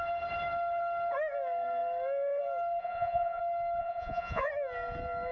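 Tornado warning siren holding one steady tone, with a small dog howling along to it twice; each howl opens with a quaver and is then held for over a second.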